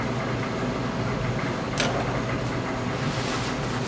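Steady machine hum with a single sharp click about two seconds in.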